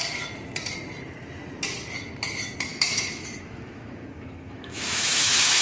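Steel plates and utensils clinking and knocking a few times, then, about five seconds in, a loud steady hiss that takes over.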